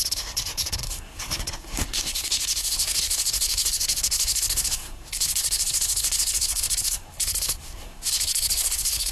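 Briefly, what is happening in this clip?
A coloring tool scratching back and forth across a paper coloring page: long stretches of rapid rubbing strokes broken by brief pauses.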